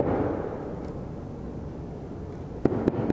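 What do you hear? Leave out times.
Hammer driving a steel roll pin into a tapping machine's clutch assembly.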